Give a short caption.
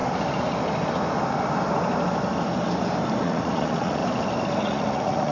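Steady outdoor background rumble.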